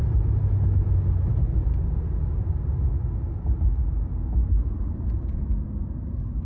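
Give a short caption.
A 1995 Chevrolet Impala SS's LT1 V8 and road noise, heard from inside the cabin as the car slows from about 70 mph to about 30. The low engine drone falls in pitch and the sound grows a little quieter.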